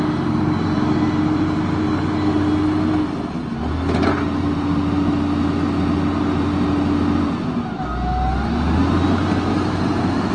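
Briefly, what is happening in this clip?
Radio-controlled toy bulldozer running, with a steady engine-like rumble and a tone that rises and falls as it drives off, pushes gravel and stops. There are a few sharp clicks along the way.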